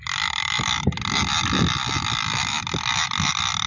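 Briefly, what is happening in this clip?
Drag of a big-game lever-drag trolling reel buzzing as a hooked fish pulls line off.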